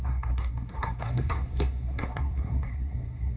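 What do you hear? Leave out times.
Irregular small clicks and ticks of a precision screwdriver turning screws out of a plastic computer back cover, and of the loosened screws being picked out by hand.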